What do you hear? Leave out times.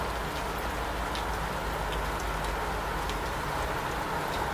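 Steady outdoor background noise, even throughout, with a few faint short high ticks.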